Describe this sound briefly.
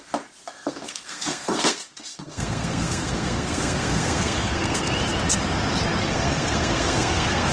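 Soft rustles and small clicks of movement in a quiet room.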